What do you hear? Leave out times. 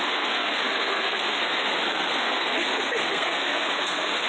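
Heavy pouring rain falling on a tarp overhead, a steady dense hiss.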